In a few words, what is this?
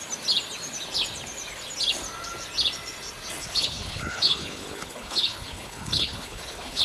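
bird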